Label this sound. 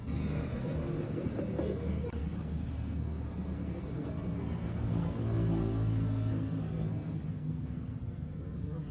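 engine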